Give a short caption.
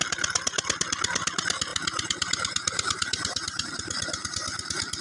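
Single-cylinder 'Peter' diesel engine running steadily with a fast, even beat as it drives a tube-well pump by belt, with water gushing from the outlet pipe.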